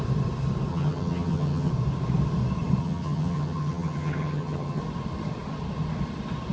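MBTA Red Line subway train in the underground station, a steady low rumble with a faint steady high hum over it.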